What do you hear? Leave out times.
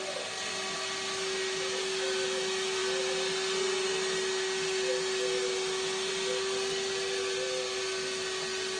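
Vacuum cleaner running steadily with a strong constant hum, its hose nozzle being run through a long-haired German Shepherd's thick coat.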